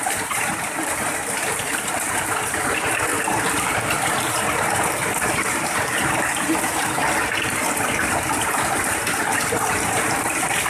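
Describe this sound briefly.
Steady heavy rain on a tin roof, with runoff pouring off the roof edge in a continuous stream and scattered sharp drop ticks.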